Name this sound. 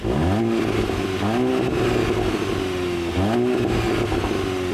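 car exhaust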